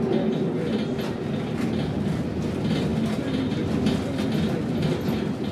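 Container gantry crane machinery running: a steady mechanical rumble with a whine and frequent clicks and clanks, like wheels rolling on rails.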